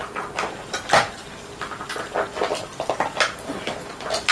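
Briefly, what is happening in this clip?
Hard-shelled boiled Dungeness crab being cracked and pulled apart by hand over a plate.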